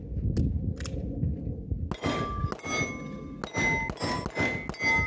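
A quick string of shots from a Glock 19 9mm pistol, starting about one and a half seconds in, with the clang of steel target plates ringing on after the hits.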